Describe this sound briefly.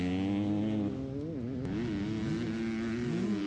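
Enduro dirt bike engines revving hard through the gears as riders race round a dirt cross-test track, the pitch climbing and dropping again and again.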